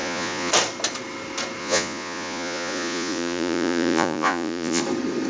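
Stainless steel tissue-processor baskets and their wire handle clinking and knocking against the steel retort as they are set back in, about seven sharp metal clicks spread irregularly, over a steady background hum.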